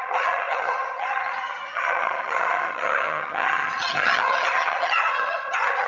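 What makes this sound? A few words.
dog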